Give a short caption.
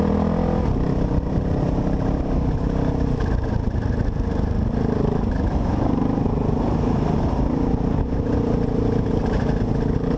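Honda XR650L's single-cylinder four-stroke engine running under way on a dirt trail.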